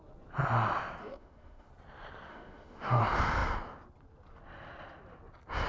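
A person breathing hard close to the microphone: about five breaths, louder exhales alternating with softer inhales. The breathlessness fits the thin air at the lake's height of about 17,800 ft.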